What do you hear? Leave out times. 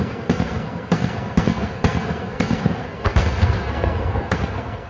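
Aerial firework shells bursting in a continuous barrage.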